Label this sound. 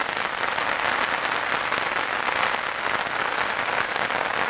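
rain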